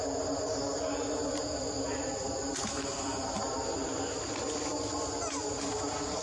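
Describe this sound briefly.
Insects droning steadily in the forest in two high, even pitches, over a lower steady hum.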